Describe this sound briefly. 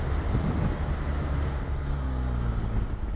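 BMW R 1250 GS boxer-twin engine under way with wind rush on the microphone.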